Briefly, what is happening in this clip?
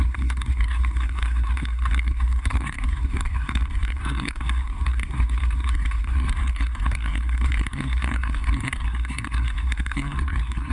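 Steady low rumble of wind buffeting and gravel vibration on the microphone of a camera riding on a bicycle over a rough gravel track.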